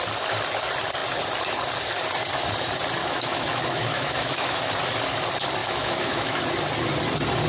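Sticks of kokoro, a corn-flour dough snack, deep-frying in hot oil in a pan: a steady sizzle with scattered sharp pops.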